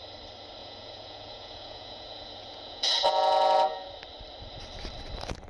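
Sound unit of an RC Scania 770 S truck model sounding an air-horn blast through its small speaker for about a second, about three seconds in, over a steady low background. A few sharp clicks follow near the end.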